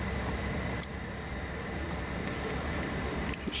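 Steady background hum and hiss inside a shop, with a low rumble and a thin steady high tone, and a few faint clicks. A man's voice starts right at the end.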